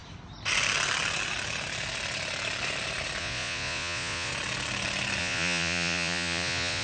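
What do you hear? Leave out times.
A few sharp clicks.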